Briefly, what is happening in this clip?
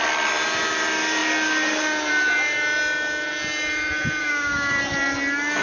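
Radio-controlled model helicopter flying overhead, its motor and rotor making a steady high whine that rises and falls a little in pitch as it manoeuvres.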